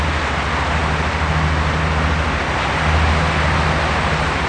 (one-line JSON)
{"title": "Shihlang Diving Area, Lüdao Township - Diving Area", "date": "2014-10-31 09:40:00", "description": "On the coast, Sound of the waves, A boat on the sea\nZoom H2n MS+XY", "latitude": "22.65", "longitude": "121.47", "altitude": "8", "timezone": "Asia/Taipei"}